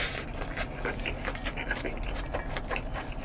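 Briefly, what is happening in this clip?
Close-miked chewing of a full mouthful of spicy cold noodles wrapped in pickled leaves, with many small wet mouth clicks and soft breathing.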